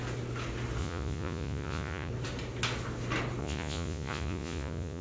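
Meeting-room room tone: a steady low hum with scattered soft rustles and small knocks of papers being handled.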